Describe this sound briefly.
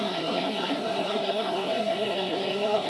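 Helicopter in flight heard from inside the cabin.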